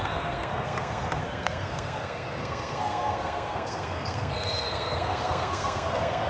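Indoor basketball game: a ball bouncing on the court amid scattered sharp knocks and short high squeaks, over a steady background of spectators' voices in a reverberant gym.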